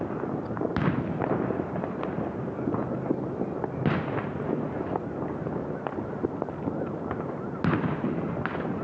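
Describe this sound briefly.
Fireworks and firecrackers going off: scattered sharp bangs at irregular intervals, a few much louder than the rest, over a steady background din.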